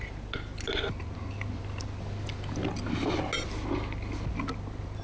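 Soft clinks and scrapes of a knife and fork on a china plate, with a few sharp clicks, then quiet chewing of a mouthful.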